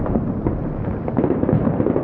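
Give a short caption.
Fireworks display: a continuous barrage of booms and crackling bursts going off in quick succession.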